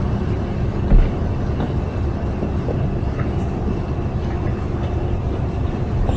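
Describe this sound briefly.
Small towboat's outboard motors running at low speed, a steady low hum, with a few knocks and clunks.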